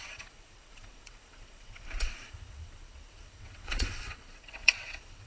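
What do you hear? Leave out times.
Dirt bike being kick-started again and again.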